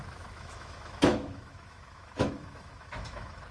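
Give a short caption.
Diesel dump truck engine revving in surges while tipping a load of dirt.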